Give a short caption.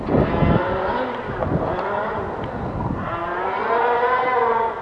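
Motor vehicle engine running and revving.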